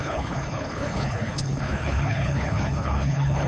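Indistinct chatter of several voices talking at once over a low rumble, with a steady high-pitched whine and one sharp click about one and a half seconds in.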